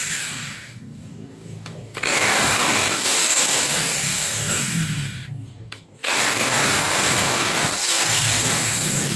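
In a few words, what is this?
electric drill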